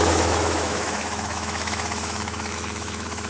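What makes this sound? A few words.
electric guitar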